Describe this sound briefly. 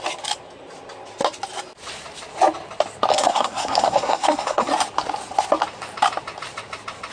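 Cordless angle grinder with a thin cutting disc running with a steady whine while it cuts through a thin plastic bottle.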